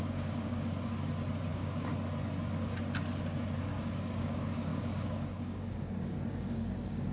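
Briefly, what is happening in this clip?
A steady low mechanical hum, a constant drone like a motor or fan running.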